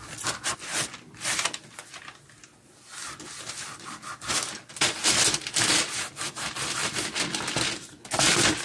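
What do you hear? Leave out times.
Hand-handling sounds of leather pieces and paper on a wooden workbench: irregular rubbing and rustling with scattered light knocks, coming in a few busier stretches with quieter gaps between.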